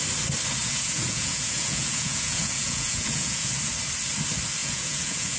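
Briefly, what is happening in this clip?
Ribeye steaks searing on a charcoal grill grate over burning wood: a steady sizzling hiss that eases off slightly.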